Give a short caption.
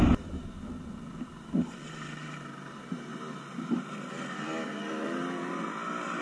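Dirt bike engine running under changing throttle, its pitch rising and falling.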